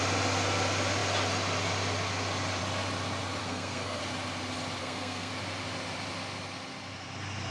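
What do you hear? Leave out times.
Heavy diesel truck engines labouring on a steep climb: a steady low engine drone.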